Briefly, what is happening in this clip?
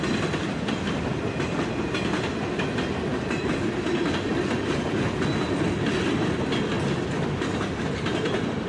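Freight train's cars rolling past: a steady, loud rumble of wheels on rail with repeated clicking as the wheels cross rail joints.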